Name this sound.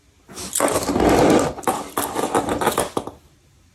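model locomotive handling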